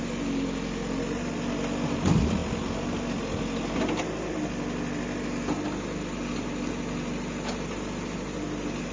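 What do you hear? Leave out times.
Diesel engine of a CASE 851EX backhoe loader running as it digs soil and loads it into a tractor trolley.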